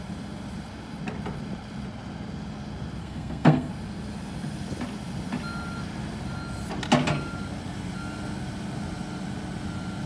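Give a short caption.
Kobelco SK140SRLC-3 excavator's Mitsubishi D04EG diesel engine running steadily as the arm and bucket move.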